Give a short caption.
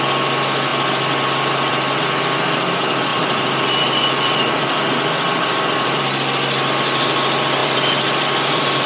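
Robinson R44 helicopter heard from inside the cabin in steady cruise flight: its six-cylinder Lycoming piston engine and rotors make an unbroken, even drone. Short high tones come and go over the drone now and then.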